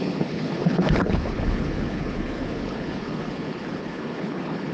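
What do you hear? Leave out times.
Surf washing onto a sandy beach with wind buffeting the microphone.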